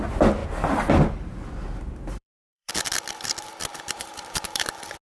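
Cardboard shipping box handled with a few knocks, then scissors slitting the packing tape along its top: a run of quick crackles and clicks. The sound drops to dead silence twice, at cuts in the footage.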